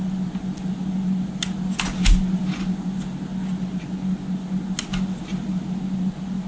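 Short clicks and scrapes of a flat scraper against a cassette deck's motor pulley as degraded rubber belt goo is scooped off: a cluster of clicks about one and a half seconds in, the loudest near the middle, and two more about four and a half seconds in, over a steady low hum.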